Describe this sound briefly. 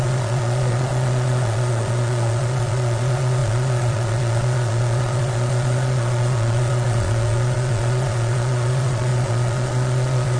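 Steady low hum of a small motor, unchanging throughout, with a few faint steady higher tones above it.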